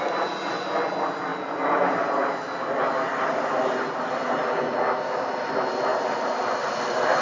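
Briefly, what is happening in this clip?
Electric-powered RC scale model helicopter (Lockheed XH-51, 700 size) in flight: steady whine of the electric drive over the rotor noise, swelling and fading as it passes.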